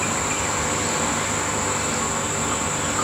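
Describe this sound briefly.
Insects droning steadily outdoors: one constant high-pitched tone that holds without a break, over a faint even background hiss.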